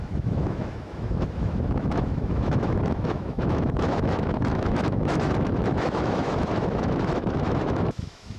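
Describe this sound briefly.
Wind buffeting the microphone in gusts.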